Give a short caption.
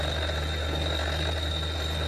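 Truck-mounted borewell drilling rig running steadily while drilling: a deep, even engine hum with a steady high whine and the hiss of compressed air blowing dust and cuttings out of the borehole.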